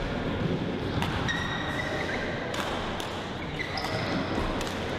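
Badminton rally: rackets striking a shuttlecock in a few sharp hits, with short high squeaks of shoes on the court floor.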